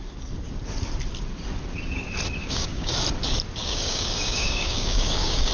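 Aerosol CA glue activator sprayed onto a glued wooden stair-cover piece. A few short hissing spurts come about two and a half seconds in, then a longer hiss near the end. The can is about out.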